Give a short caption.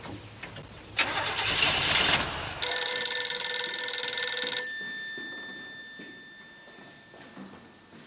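A car engine running.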